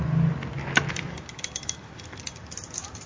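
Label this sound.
metal clinking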